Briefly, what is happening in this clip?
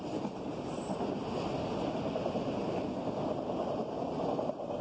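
Freight cars of a manifest train rolling steadily past, steel wheels running on the rails.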